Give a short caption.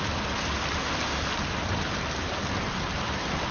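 Steady rainfall heard through a window.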